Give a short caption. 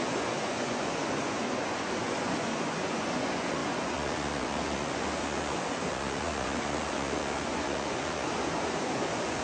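Water rushing and splashing steadily inside the filter boxes of a water treatment plant's filtration unit, a constant loud rush with no change in its flow.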